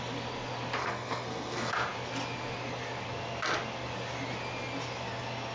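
Small parts and tools being handled on a workbench: two sharp clicks, about one and a half and about three seconds in, and a few fainter ticks, over a steady low hum.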